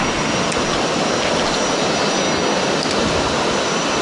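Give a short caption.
Rapids of a clear jungle river rushing steadily, an even wash of water noise, with a few faint ticks.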